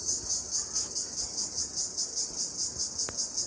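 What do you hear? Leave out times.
High-pitched insect chorus in tropical forest.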